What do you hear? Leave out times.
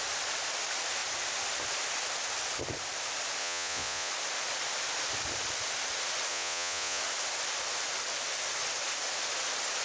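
Steady rushing of water pouring over a low concrete weir on a stream, a constant high hiss, with a few faint low bumps on the microphone.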